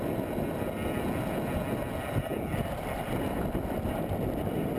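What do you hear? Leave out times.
Steady, loud wind rushing over an action camera's microphone as a mountain bike speeds downhill, mixed with the rolling noise of the ride.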